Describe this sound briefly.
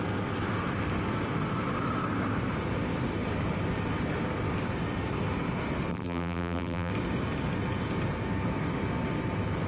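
Metal lathe running steadily with an even mechanical hum and a faint steady whine.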